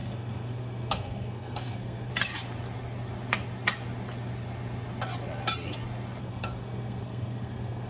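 A long metal spoon stirring in a stainless-steel pan of prawns in sauce, clinking and scraping against the pan about nine times at an irregular pace.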